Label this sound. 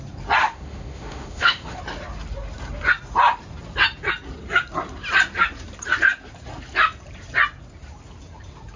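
dog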